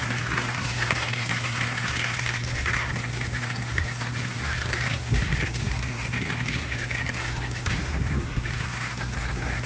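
Water from a garden hose overflowing the edge of a flat roof and pouring down in a steady gushing splash. A low steady hum runs under it, and a few soft knocks come near the start and about five and eight seconds in.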